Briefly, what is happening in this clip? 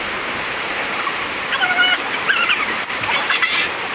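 Steady rush of a small waterfall pouring over rock into a pool.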